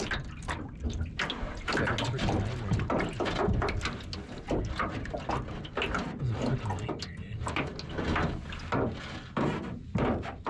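Water splashing and a run of irregular sharp knocks and rattles as a largemouth bass is landed with a net into a jon boat.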